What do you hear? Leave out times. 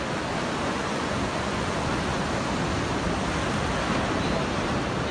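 Ocean surf breaking on a sandy beach: a steady rush of waves, mixed with wind noise on the microphone.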